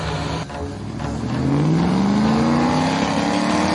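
A 4x4's engine pulling through snow. It holds steady at first, then from about a second in the revs climb smoothly for a couple of seconds and level off.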